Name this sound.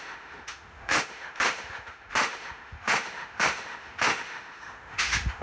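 gunshot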